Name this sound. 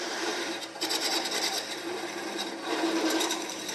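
wood lathe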